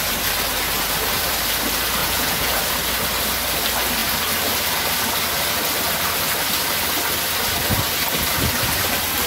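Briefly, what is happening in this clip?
Steady running and splashing of water in a shallow fish-holding tank.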